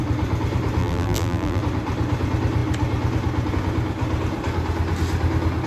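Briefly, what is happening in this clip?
Yamaha motorcycle engine idling steadily, with an even, quick low pulse.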